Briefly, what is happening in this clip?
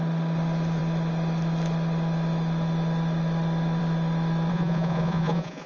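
Small electric vacuum pump running with a steady hum while it draws a vacuum bag down over a carbon fiber layup in a mold.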